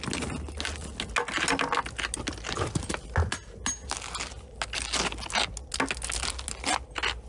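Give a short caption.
Rocks and stones knocking and clicking as they are dug out by hand: many irregular sharp taps and cracks, some in quick clusters.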